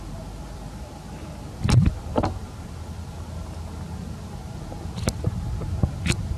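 Baby macaque eating a piece of soft fruit close to the microphone: a few sharp clicks and smacks, the loudest two about one and a half seconds in and half a second apart, with a few fainter ones near the end, over a low steady rumble.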